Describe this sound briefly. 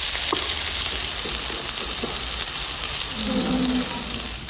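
Flour-coated whole fish sizzling as they fry in hot oil, a steady hiss that drops away and returns a few times.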